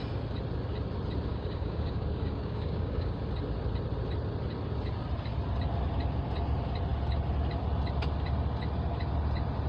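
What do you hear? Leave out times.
Semi-truck diesel engine idling steadily, heard from inside the cab as a low rumble.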